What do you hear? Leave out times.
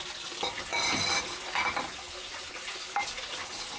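Water running steadily, with a few sharp knocks and clatters.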